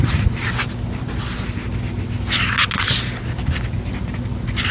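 Pages of a 60-page paper booklet being flipped by hand: a soft paper swish about two and a half seconds in that ends in a small snap, another near the end, and faint rustling between.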